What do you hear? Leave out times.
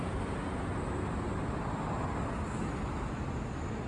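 Steady road traffic noise from cars passing on a city street.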